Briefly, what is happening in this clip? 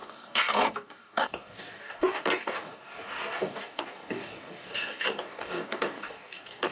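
Small hand tools and metal terminal hardware clicking and clinking as an electrical terminal fitting is worked on by hand: a run of short, irregular clicks and clatters.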